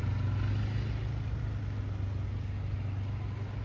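A vehicle engine running steadily with a deep, low hum, easing off slightly in level.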